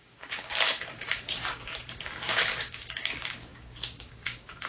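Sticky marshmallow slime squelching and crackling as it is squeezed and pulled apart between the fingers, in a rapid, uneven run of little pops and clicks starting about half a second in.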